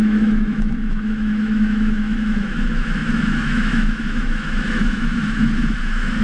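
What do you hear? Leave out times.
Audi A1's engine under load as the car drives a snow course.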